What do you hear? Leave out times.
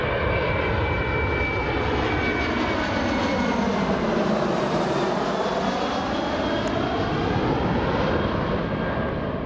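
A Boeing 737 on final approach passes low overhead, its CFM56 turbofan engines giving a steady rumble with a high whine.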